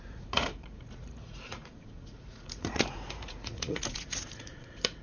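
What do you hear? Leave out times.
Plastic card cases and supplies being handled and rummaged through: scattered light clicks, knocks and rustling, over a steady low hum.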